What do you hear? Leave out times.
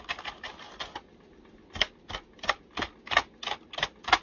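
Computer keyboard keys tapped in fast, irregular runs of clicks.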